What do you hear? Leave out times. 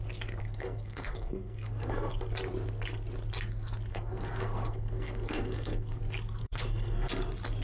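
Close-miked chewing and wet mouth smacking of a person eating chicken curry and rice by hand, with sticky squelches as fingers mix rice into the oily curry sauce and occasional sharp louder smacks. A steady low hum runs underneath.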